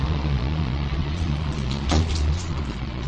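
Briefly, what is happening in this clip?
A few short clicks and knocks from handling a pressure washer and its fittings, over a steady low hum.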